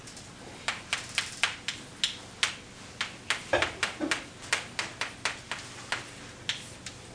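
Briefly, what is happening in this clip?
Chalk writing on a blackboard.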